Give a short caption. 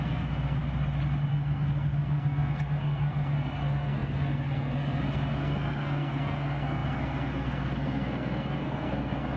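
John Deere 8R-series tractor pulling a silage trailer, its engine running steadily.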